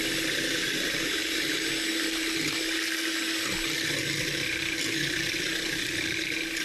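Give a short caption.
Electric hand mixer running steadily, its beaters whipping eggs in a glass bowl, with a steady motor whine and scattered clicks.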